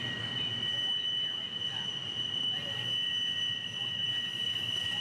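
Double-stack intermodal freight train's well cars rolling past on a sharp curve, the wheel flanges giving a steady high squeal on two pitches over the low rumble of the wheels on the rails.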